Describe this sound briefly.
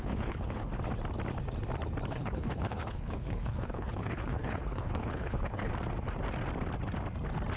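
Steady wind rush buffeting the microphone of a helmet camera on a moving touring motorcycle, with the motorcycle's engine running low underneath.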